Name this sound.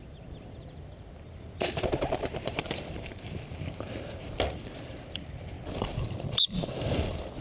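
pigeon and gunshots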